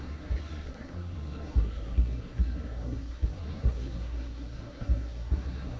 金崙林道, Taimali Township - In front of the hot spring hotel
Traffic sound, Bird cry, Karaoke, In front of the hot spring hotel